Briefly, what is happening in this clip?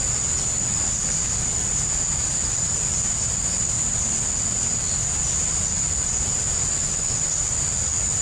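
Insects droning in one steady, high-pitched unbroken tone, over a low steady rumble.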